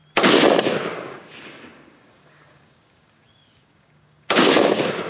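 Two single rifle shots about four seconds apart from a Zastava ZPAP M90PS AK-pattern rifle firing 5.56 M855 62-grain green-tip ammunition. Each sharp crack is followed by an echo rolling off over about a second.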